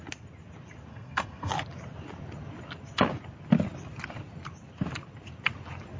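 Close-up chewing of raw green fruit: wet, irregular crunches and mouth clicks, one every half second to a second.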